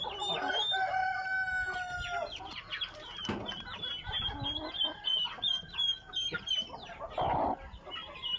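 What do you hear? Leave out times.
Chickens clucking and squawking, over a continuous rapid high-pitched chirping.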